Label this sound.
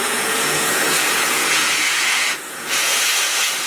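vacuum cleaner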